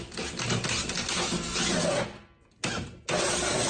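Cordless DeWalt drill spinning a large hole saw through drywall in three runs with short pauses between. The saw is catching on drywall screws fastened into the stud behind, which break the cut slug into pieces.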